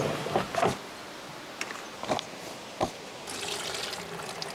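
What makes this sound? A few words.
pouring water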